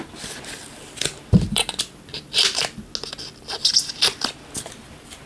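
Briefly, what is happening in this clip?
Paper and foam adhesive being handled: short rustles, clicks and peeling, tearing sounds as a paper piece is raised with foam pop-up adhesive.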